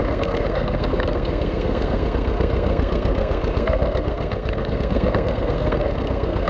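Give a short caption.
John Deere 720 two-cylinder tractor engine running steadily while the tractor is driven, with a rapid, even exhaust beat.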